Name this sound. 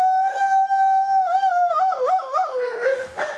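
dog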